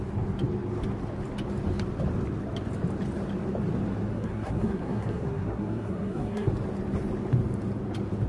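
Boat's outboard motor running at idle, a steady low hum, with a few light clicks and a dull knock near the end.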